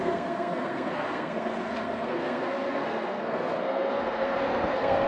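A pack of Ferrari 458 Challenge race cars with their naturally aspirated V8 engines running together at racing speed: a loud, continuous blend of engine notes whose pitches drift up and down.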